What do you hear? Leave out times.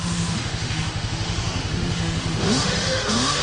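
Mini dirt bike engines revving as several bikes ride by. Their pitch rises and falls again and again with throttle and gear changes.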